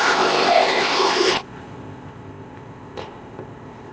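Table saw ripping a cedar board, a loud steady run of blade and motor noise that cuts off suddenly about one and a half seconds in. After it come a couple of faint wooden knocks.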